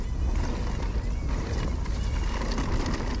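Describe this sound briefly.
Husqvarna MC4 electric mountain bike ridden along a dirt and sand trail: a steady noise of tyres on the ground and the bike clattering over bumps, with wind rumble on the microphone.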